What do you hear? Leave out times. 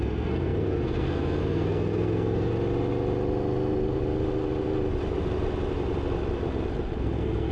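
Aprilia RSV4's V4 engine running through an SC-Project full-system exhaust, heard from on board while riding. The engine pitch mostly drifts gently as the bike cruises.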